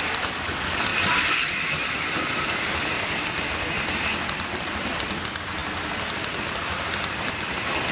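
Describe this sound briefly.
HO scale model freight cars rolling past on the track: a steady rolling noise with fine, rapid clicking of the wheels over the rail joints and a thin steady high whine.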